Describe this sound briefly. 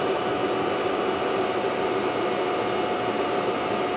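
Steady whir of a 3D printer's small cooling fans running, with a few faint steady tones in it.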